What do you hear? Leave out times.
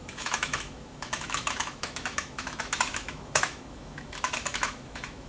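Computer keyboard typing: quick keystrokes in irregular bursts with short pauses between, a few keys struck harder than the rest.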